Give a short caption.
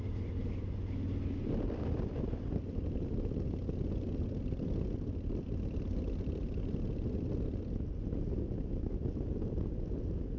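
Motorcycle engine running steadily at road speed, with a heavy rush of wind and road noise.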